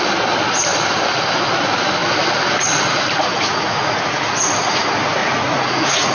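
Outdoor ambience: a steady hiss with a short, high chirp every one to two seconds and a few faint clicks.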